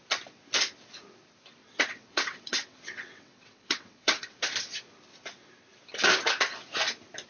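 Tarot cards being shuffled and handled: a string of short, sharp card snaps and rustles at irregular intervals, thickest and loudest about five and a half seconds in.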